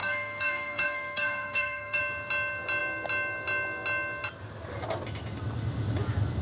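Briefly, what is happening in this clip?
Locomotive air horn sounding the grade-crossing signal as the train approaches: two long blasts, a short one and a final long one.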